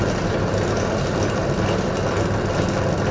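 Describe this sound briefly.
Benchtop drill press running steadily with a low motor hum while a 5 mm bit drills through a black plastic project enclosure.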